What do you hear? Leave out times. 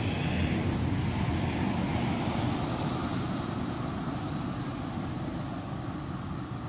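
A motor vehicle passing by.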